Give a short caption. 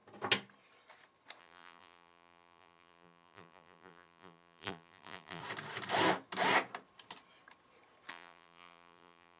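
Wooden back panel of a Leslie 147 speaker cabinet rubbing and scraping against the cabinet as it is worked into place, in about five short bouts separated by pauses.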